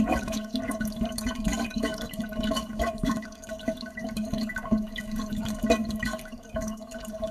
Montreal: Apt., Terrasse St. Denis - Apt. 407 334, Terrasse St. Denis
equipment used: Edirol R-09
Water going down the plughole in the bath
QC, Canada, 12 June 2008